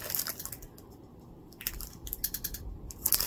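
Plastic Peeps candy package crinkling as it is cut open with a pocket knife: soft rustles and small clicks at first, then a denser run of crinkling near the end.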